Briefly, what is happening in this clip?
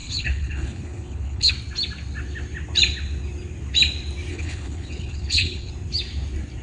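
Birds chirping in bare trees.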